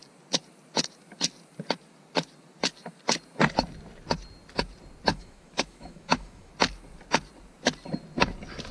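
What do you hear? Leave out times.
Axe hewing the outside of a wooden cup blank set upright on a chopping block.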